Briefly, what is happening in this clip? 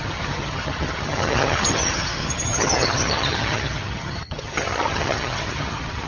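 Steady rolling noise inside a moving passenger train, the wheels running on the track, with a few sharp clicks and some short, faint high squeaks.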